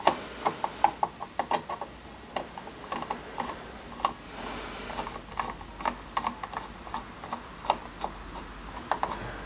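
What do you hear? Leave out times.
Hand screwdriver backing out the mounting screws of an electrical outlet: a long run of small, irregular clicks and ticks of metal on metal.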